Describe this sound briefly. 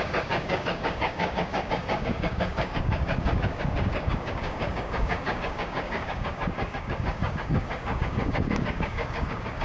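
Steam locomotive working hard as it hauls a passenger train away.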